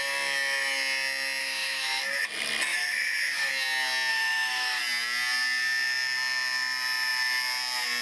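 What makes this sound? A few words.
angle grinder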